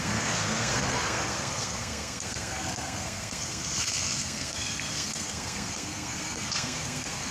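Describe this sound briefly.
Outdoor background: a low murmur of distant voices, with a few faint short chirps and scattered high ticks.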